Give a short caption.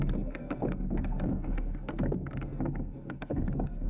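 Surf boat being rowed: oars knock and clatter in their gates with the strokes, with water rushing along the hull.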